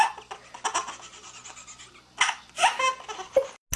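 A baby laughing in several short bouts, cutting off suddenly near the end.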